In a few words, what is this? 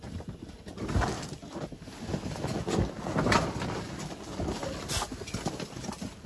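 footsteps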